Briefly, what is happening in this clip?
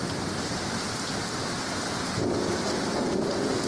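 Heavy rain falling steadily in a thunderstorm.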